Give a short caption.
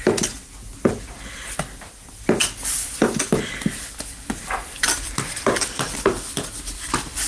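Irregular sharp taps and knocks of a metal dough scraper cutting bread dough against a floured wooden board, with the dough being handled and shaped into balls.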